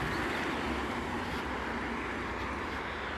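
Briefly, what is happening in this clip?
Road traffic beside the pavement.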